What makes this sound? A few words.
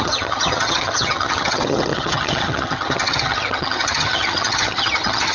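tractor engine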